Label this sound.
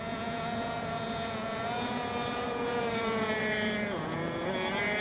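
RC boat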